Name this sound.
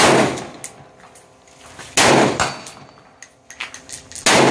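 gunshot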